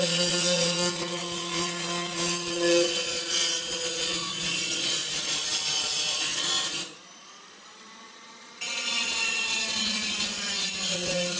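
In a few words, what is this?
rotary tool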